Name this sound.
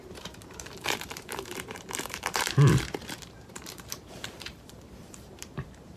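plastic wrapper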